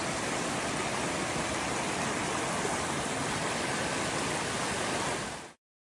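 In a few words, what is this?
stream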